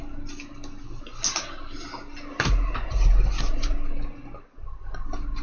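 Baseball trading cards being handled and flipped through by hand: a scattering of irregular sharp clicks and snaps of card stock with soft rustling, the sharpest click near the end.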